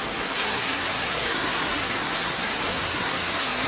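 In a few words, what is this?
train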